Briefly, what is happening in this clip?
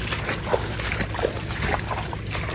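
Footsteps squelching through mud and shallow water in a marsh, one short wet suck at each step at walking pace, over a steady low rumble.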